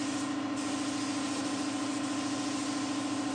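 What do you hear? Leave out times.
Hiss of a gravity-feed spray gun spraying primer over a steady machine hum.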